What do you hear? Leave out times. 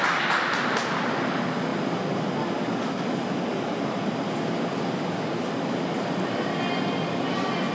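A drawn-out cheering call from a spectator.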